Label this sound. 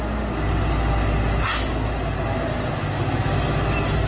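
truck engine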